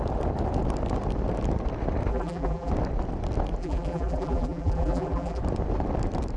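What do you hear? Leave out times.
Steady wind rush over the microphone of a motorcycle ridden at highway speed on a wet road, with the bike's running and road noise beneath it.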